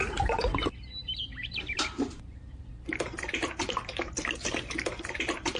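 Watery grey cement mix pouring from a miniature tin-can mixer drum into a small metal bucket for about the first second, then poured from the bucket into a sand trench, splashing and trickling from about halfway in to near the end.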